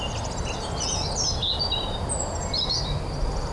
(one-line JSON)
{"title": "La Couarde-sur-Mer, France - Abandoned camping", "date": "2018-05-20 18:00:00", "description": "Into an abandoned camping, which was very-very severely flooded in 2010, the excited European Goldfinch is singing on the top of a tree, near the old closed entrance of the camping.", "latitude": "46.21", "longitude": "-1.47", "altitude": "3", "timezone": "Europe/Paris"}